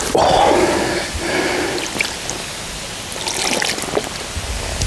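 A large carp thrashing while held out of the water: a sharp wet slap about half a second in, then water splashing and dripping off the fish.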